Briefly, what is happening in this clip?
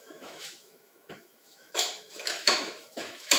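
Metal hand tools and brake cylinder parts knocking and clattering on a metal workbench during disassembly: a run of separate clinks and knocks.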